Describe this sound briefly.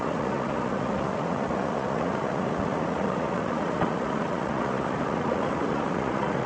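Paramotor engine and propeller running steadily in flight: a continuous drone with a faint hum, heard through a helmet intercom microphone that cuts off the upper frequencies.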